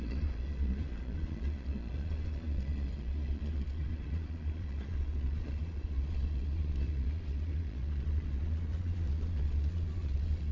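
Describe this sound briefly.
Norfolk Southern freight train's tank cars, covered hoppers and a boxcar rolling past close by: a loud, steady low rumble of steel wheels on rail.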